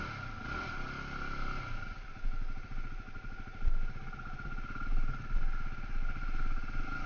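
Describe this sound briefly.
Dual-sport motorcycle engine running on a rough trail, revving up and easing off.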